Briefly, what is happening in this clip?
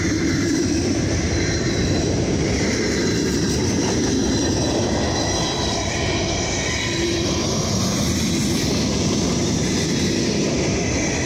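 Freight train's cars rolling past close by: a steady, loud rumble of steel wheels on the rails that never lets up.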